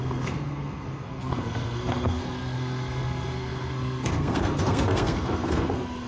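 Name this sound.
garbage truck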